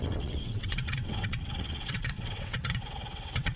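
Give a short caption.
1930 Ford Model AA's four-cylinder flathead engine running steadily, freshly revived after sitting 72 years and sounding good.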